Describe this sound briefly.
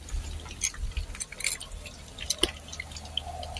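Hot frying oil crackling in a small pan on a portable gas camping stove, with scattered sharp pops through the whole stretch, over a low steady rumble.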